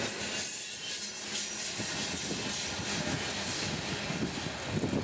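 Loaded coal hopper cars of a freight train rolling past on steel wheels, a dense clatter and hiss of wheels on rail. The noise eases off slightly as the last car goes by and the train moves away.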